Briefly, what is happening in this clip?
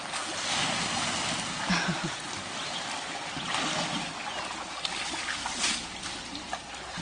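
African elephants drinking and wading in a muddy watering hole: water sloshing and trickling from their trunks, with scattered splashes.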